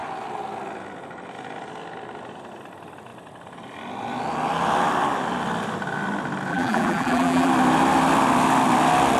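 Simonini two-stroke paramotor engine and propeller running as the paramotor flies low past. It grows much louder about three and a half seconds in as it closes in, and its pitch bends as it goes by.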